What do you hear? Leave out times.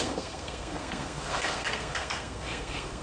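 Handling noise as thread is worked through the bobbin winder's tension discs on a Juki DDL-8700 industrial sewing machine.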